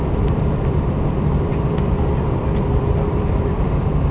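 Steady engine and airframe noise heard inside the cabin of an Airbus A340-600 taxiing: its four Rolls-Royce Trent 500 engines at idle thrust, a low rumble and a faint even hum.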